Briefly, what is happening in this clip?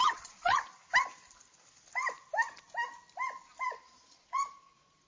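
Walker coonhound barking at a raccoon.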